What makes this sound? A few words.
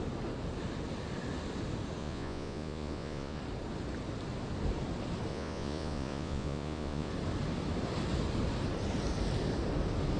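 ocean surf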